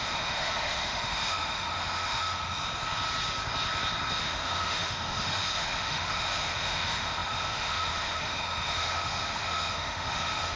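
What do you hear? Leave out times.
Lockheed Martin F-35A Lightning II's single Pratt & Whitney F135 turbofan idling: a steady, loud rush of jet noise with a high whine held at fixed pitches.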